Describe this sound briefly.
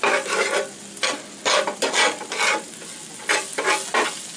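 Crickets frying in margarine on a flat griddle pan, sizzling steadily.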